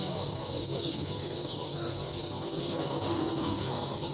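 A steady, high-pitched insect chorus, unbroken throughout.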